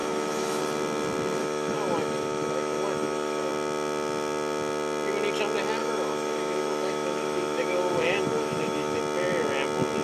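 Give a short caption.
A steady electrical hum made of many even tones, unchanging throughout.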